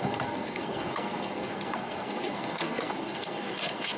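Water splashing beside a small boat as a hooked alligator is hauled against the hull, with scattered sharp knocks and clicks.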